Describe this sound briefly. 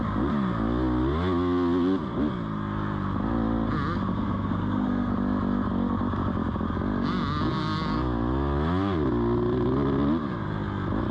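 Dirt bike engine being ridden on a trail, its pitch climbing and falling over and over as the throttle is opened and closed.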